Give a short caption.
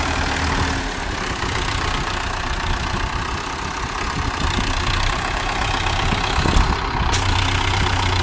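Zetor tractor's diesel engine running steadily close by as the tractor drives with its front loader raised, with small rises and falls in engine note.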